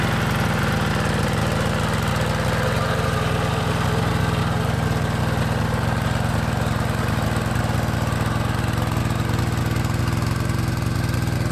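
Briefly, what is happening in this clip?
Two-wheel hand tractor's single-cylinder diesel engine running steadily under load as its rotary tiller works through paddy mud.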